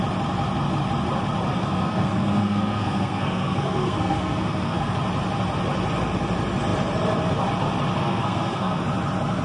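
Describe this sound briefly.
A tow truck's engine idling steadily.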